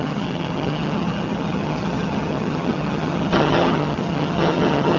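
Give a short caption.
Inside an R142 subway car running through a tunnel: steady rumble of steel wheels on rail under a steady low hum.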